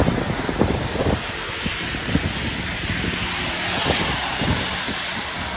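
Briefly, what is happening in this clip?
Four-engined Airbus A380 jet engines heard on approach as a steady noise.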